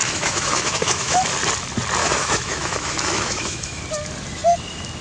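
Long-tailed macaques giving a few short, high chirping calls, one about a second in and two close together near the end, the last the loudest, over a steady hiss.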